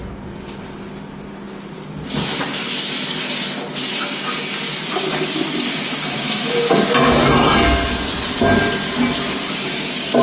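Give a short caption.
Dishes and pots clattering and knocking as they are handled at a kitchen sink, over a kitchen tap running steadily.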